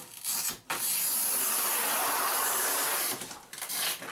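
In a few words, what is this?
tile cutter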